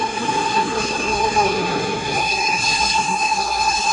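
A passing train sounds one long, steady blast of its warning horn or whistle, several tones together, over the running noise of the train.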